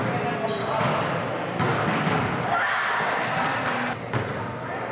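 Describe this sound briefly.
Indoor volleyball play in a gymnasium: a scattering of sharp smacks and thuds as the ball is hit and lands, with players' voices calling out in the echoing hall.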